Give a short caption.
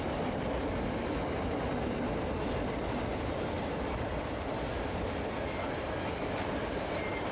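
Freight train of loaded flatcars rolling past: a steady, continuous rumble and clatter of steel wheels on the rails.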